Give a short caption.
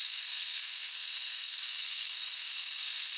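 A 1/8-inch end mill in a milling machine cutting 316 stainless steel.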